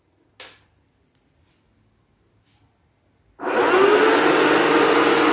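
Multilaser HO041 robot vacuum switched on about three and a half seconds in: its suction motor starts abruptly with a rising whine that levels off into a steady hum over the rush of air.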